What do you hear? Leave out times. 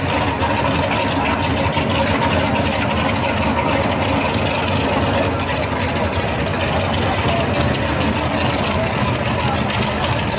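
1957 Chevrolet drag car's engine running hard at high revs through a burnout, a dense roar.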